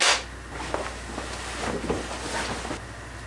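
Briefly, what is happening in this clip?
Two sharp clacks.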